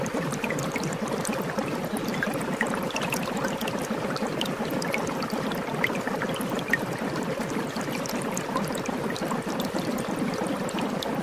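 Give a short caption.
Shower water running steadily, a continuous spray with many small splashing drips.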